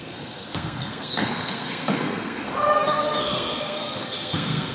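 Basketball game sounds on a wooden gym court: a ball bouncing, players running, with short shoe squeaks and voices around the large hall.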